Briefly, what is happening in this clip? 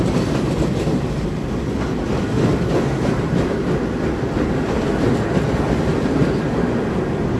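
R68A New York City subway train pulling into a station.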